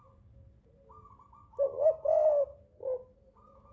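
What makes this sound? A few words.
dove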